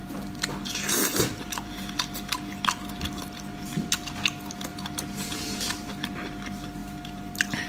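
Close-up mouth sounds of biting and chewing a whole octopus: small scattered wet clicks, with louder bites about a second in and near the end. A faint steady hum sits under it.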